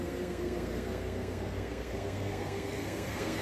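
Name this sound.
bus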